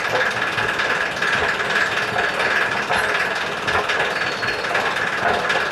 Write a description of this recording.
Recording of squeaking and gabbling moving staircase. Recorded with Olympus LS-P4